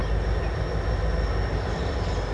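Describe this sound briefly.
Two GP35-3 diesel-electric locomotives running light and approaching slowly: a low engine rumble that grows steadily louder.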